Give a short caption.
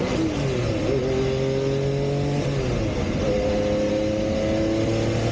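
Porsche 956 Group C race car's twin-turbocharged flat-six heard from inside the cockpit at racing speed, its pitch climbing and dropping over and over as it is driven through the gears, with a steady rush of wind and road noise underneath.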